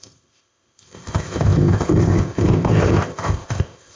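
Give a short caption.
Cardboard shipping box being opened by hand: packing tape pulled and peeled, and cardboard flaps scraping and rustling.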